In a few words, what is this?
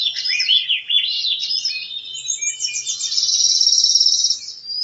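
bird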